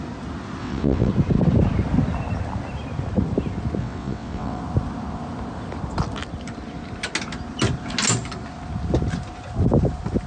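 Car door and handling noise: a run of low knocks and rustling, then scattered sharp metallic clicks, the loudest about eight seconds in, and a thump near the end.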